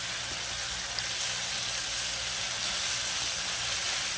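Starch-coated garfish pieces deep-frying in a pot of hot oil: a steady sizzle.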